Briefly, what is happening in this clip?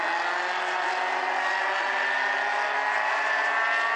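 A pack of Bumblebee-class four-cylinder compact race cars running together, many engines heard at once, their pitches climbing as they accelerate.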